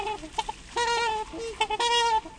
Trumpeter Swans fly land splash loud calls 2pm TTP A 190401
Trumpeter Swans land on water and make distinctive honking calls. Homemade parabolic with EM172s.